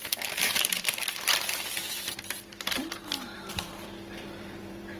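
Paper and plastic craft packaging rustling and crinkling as it is handled, with dense crackles through the first three seconds that then die away.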